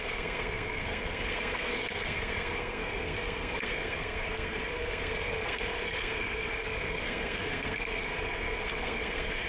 ijsselmeer: boat ride - the city, the country & me: aboard a sailing yacht
contact mic at the hull of the boat
the city, the country & me: july 26, 2012